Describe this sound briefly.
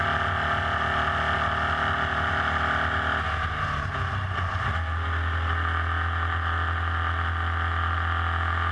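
Formula Vee race car's air-cooled Volkswagen flat-four engine running hard at steady high revs.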